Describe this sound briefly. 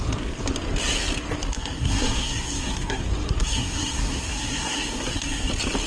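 Trek Fuel EX full-suspension mountain bike ridden along a dirt singletrack, heard from a camera on the rider. Its tyres make a steady low rumble on the dirt, with many short rattles and clicks from the bike.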